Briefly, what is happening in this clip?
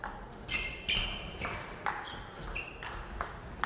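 Table tennis rally.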